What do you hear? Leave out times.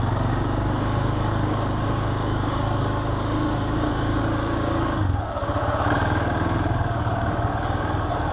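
ATV engine running steadily as it rides a dirt trail.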